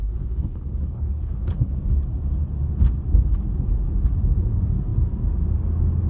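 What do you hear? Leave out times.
Low engine and tyre rumble of a car heard from inside its cabin.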